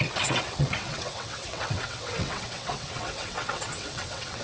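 Alaskan Malamute panting quietly, with a few light clicks in the first second.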